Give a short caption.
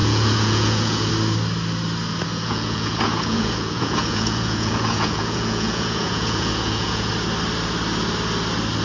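Case 125B excavator's diesel engine running steadily as the machine works its bucket into a tree stump.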